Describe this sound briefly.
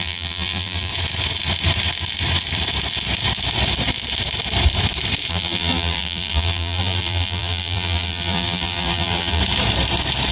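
Wire-fed welding arc of an automatic pipeline welding carriage, crackling and sizzling steadily as it welds around a steel pipe joint.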